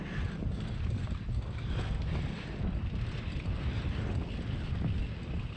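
Steady rush and rumble of wind on the microphone of a camera mounted on a mountain bike moving fast along a dirt singletrack, mixed with the bike's rumble over the trail.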